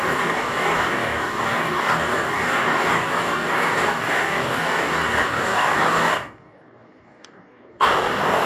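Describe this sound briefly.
Scarlett hand blender on its chopper bowl attachment, the motor running at full speed as the blade minces raw meat with onion.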